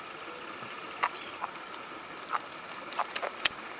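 A few light, scattered splashes and ticks of water from a golden dorado held at the surface in a lip gripper, over a steady faint hiss.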